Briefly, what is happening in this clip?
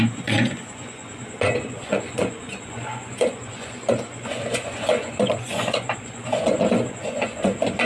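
Steel spoon and fingers clinking against a steel plate and steel pot as fried wheat-flour gulab jamuns are dropped into sugar syrup.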